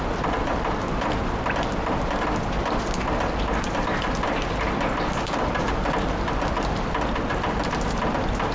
Moscow, Granatnyy side-street - Spring Thaw
Early spring, Thaw, Dripping water